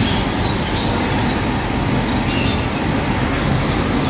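Steady outdoor background rumble with faint, scattered bird chirps.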